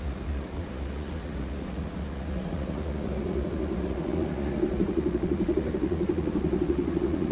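Steady mechanical hum. A throbbing, engine-like drone grows louder through the second half.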